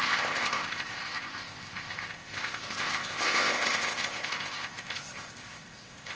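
Aluminium-framed sliding screen door running along its track in two strokes, the first at the start and the second a few seconds in. It rubs slightly at the back, where a hook-and-eye latch has not yet been removed.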